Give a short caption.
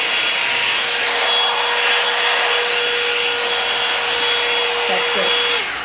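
Revlon 2-in-1 hot-air brush dryer running, a steady blowing hiss with a constant hum tone under it, drying wet hair.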